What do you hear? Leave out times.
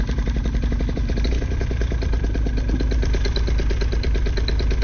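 Vittorazi Moster 185 single-cylinder two-stroke paramotor engine, freshly started, running steadily at low revs.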